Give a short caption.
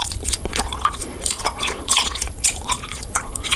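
A person chewing bubblegum close to the microphone.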